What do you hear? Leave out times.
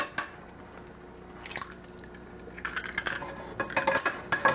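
Liquid bubbling in a metal frying pan with scattered clicks.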